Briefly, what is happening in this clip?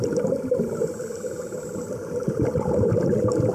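Underwater sound picked up by a dive camera.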